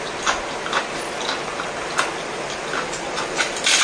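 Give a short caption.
Close-up eating sounds of cooked prawns: small clicks and crackles of shell and wet sucking as meat is drawn out of legs and shell pieces.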